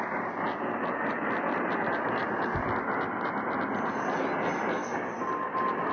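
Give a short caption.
Static-filled reception of a weak, distant radio signal, a steady hiss with faint crackles.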